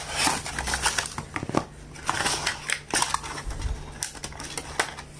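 Cardboard box and clear plastic packaging tray being handled and opened: irregular crackles, clicks and rustles.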